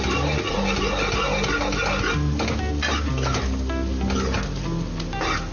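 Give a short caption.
Chopped onions, garlic, ginger and green chillies frying in ghee and butter in a metal kadai, stirred with a metal ladle: a steady sizzle with irregular scrapes and clicks of the ladle against the pan.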